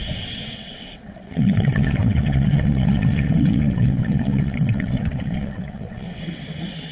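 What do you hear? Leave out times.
Scuba diver breathing through a regulator underwater.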